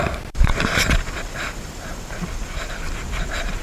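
Water splashing and sloshing in shallow creek water as a catch is handled, with two sharp knocks or splashes about a second in, then quieter irregular dripping and handling.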